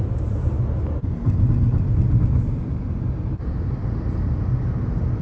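Car driving on the road: a steady low rumble of engine and tyre noise.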